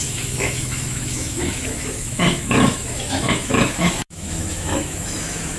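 Pigs grunting: a string of short, low grunts, busiest between about one and a half and three and a half seconds in, over a steady low hum.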